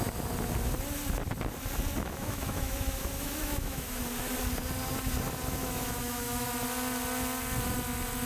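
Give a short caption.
DJI Flamewheel multirotor's electric motors and propellers buzzing, picked up by the camera on the airframe.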